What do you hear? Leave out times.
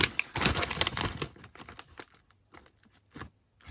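Foil-lined crisp packet being pulled open: the sealed top seam tears apart with loud crinkling of the bag.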